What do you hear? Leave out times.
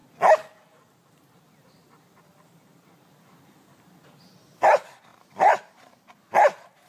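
English Springer Spaniel barking in play.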